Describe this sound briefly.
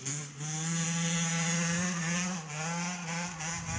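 Beta RR 50 supermotard's two-stroke 50 cc engine running at high revs: a steady buzzing note that wavers slightly.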